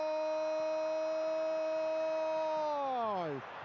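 A man's voice holding one long, level drawn-out note, which slides steeply down in pitch and breaks off about three and a half seconds in.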